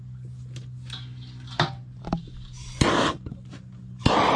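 Handheld gas torch firing at charcoal briquettes to light them: a short hiss a little past two and a half seconds in, then a loud steady hiss of the flame starting about a second before the end.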